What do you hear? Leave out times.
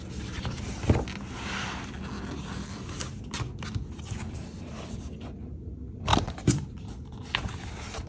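Paper sticker book handled by hand.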